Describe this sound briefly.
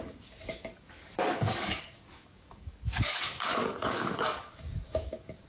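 Small plastic slime containers being handled and opened.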